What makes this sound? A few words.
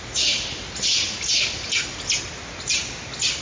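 animal call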